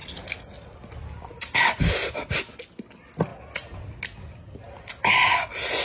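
A man chewing raw iba (kamias, bilimbi), a very sour fruit, with short wet crunching clicks. There are two loud breathy gasps, about one and a half and five seconds in, as he reacts to the sourness.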